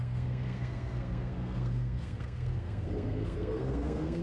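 Street traffic: a motor vehicle's engine running with a steady low hum, then an engine revving up with rising pitch over the last couple of seconds.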